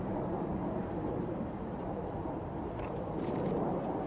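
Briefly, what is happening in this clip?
Jet aircraft engines running on the airfield.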